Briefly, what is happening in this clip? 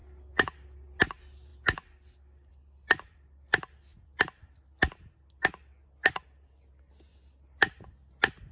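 Wooden baton striking the spine of an L.T. Wright Forest Trail knife in A2 steel, hammering the blade through a log.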